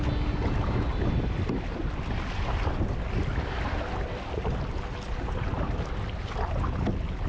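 Wind rumbling on the microphone, over water with irregular small splashes and lapping.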